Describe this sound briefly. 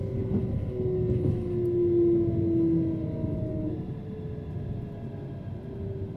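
Inside an E657-series electric limited express train braking into a station: wheels running on the rails under a whine from the traction motors that falls steadily in pitch as the train slows.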